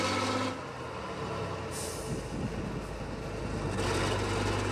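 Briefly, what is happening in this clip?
Tatra 813 8x8 trial truck's diesel engine working hard as the truck climbs a steep dirt slope, its note stepping up and down with the throttle and easing off briefly a few times.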